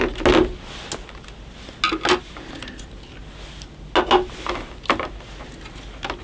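Clear plastic blister tray clicking and rattling as small plastic accessories are pried out of it and set down: a handful of separate clicks and knocks spread out over several seconds.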